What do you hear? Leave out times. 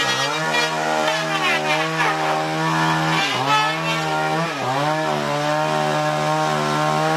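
Chainsaw running at high revs while cutting wood.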